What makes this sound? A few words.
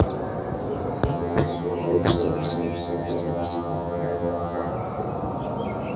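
bird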